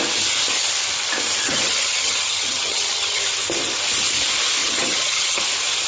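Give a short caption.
Onions and ginger-garlic paste sizzling in hot ghee in a metal pan, stirred with a wooden spoon that knocks and scrapes against the pan now and then.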